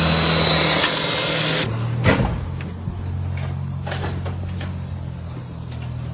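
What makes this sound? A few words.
drill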